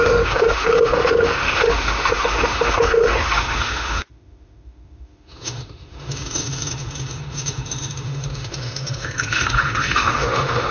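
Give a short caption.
Water swirling and churning in a tall glass as a magnetic stirrer spins a whirlpool vortex down toward the stir bar, with a steady tone under the churning.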